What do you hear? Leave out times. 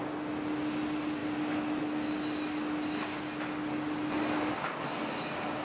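Sawmill lumber-handling conveyors running: a steady machine hum under irregular knocks and clatter of boards riding and dropping on the chain conveyors.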